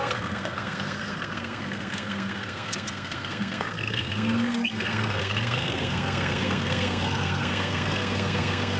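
Kubota compact tractor's diesel engine running steadily while pulling a tine cultivator through soil, with the engine note rising briefly about three and a half to four and a half seconds in.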